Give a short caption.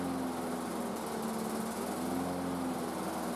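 Walk-behind lawn mower's small engine pull-started.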